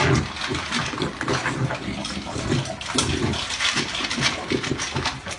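Dog eating dry kibble from a metal bowl: quick, irregular crunching and chomping, with kibble clattering against the bowl.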